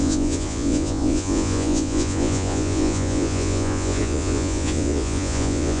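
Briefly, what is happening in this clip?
Honda 400EX quad's single-cylinder four-stroke engine running at steady, moderate revs under way on a dirt trail, with little change in pitch.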